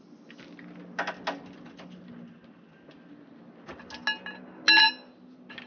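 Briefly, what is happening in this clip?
Steel trolley jack being worked and pulled out from under a car.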